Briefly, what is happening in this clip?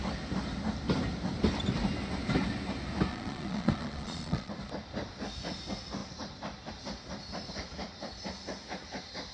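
BR Class 4MT steam locomotive pulling away with its coaches.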